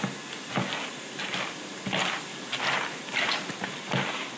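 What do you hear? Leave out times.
Chopped cabbage being mixed by hand with kimchi paste in a wooden bowl.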